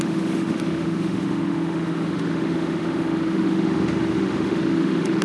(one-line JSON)
{"title": "Lungotevere di Pietra Papa, 61", "date": "2011-03-07 10:14:00", "description": "river and traffic", "latitude": "41.86", "longitude": "12.47", "altitude": "12", "timezone": "Europe/Rome"}